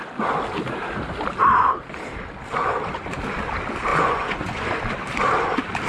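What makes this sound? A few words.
canoe paddling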